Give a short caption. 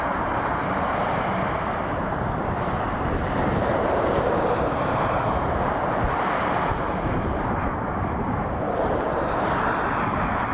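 Motorway traffic.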